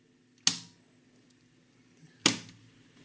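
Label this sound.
radio controls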